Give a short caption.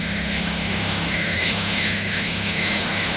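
Pesticide spray jetting from a spray gun into apple trees as a fine mist: a steady hiss that swells a little now and then, over a steady low hum.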